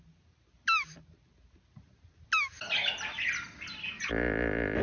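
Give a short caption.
A string of different animal calls, one short clip after another.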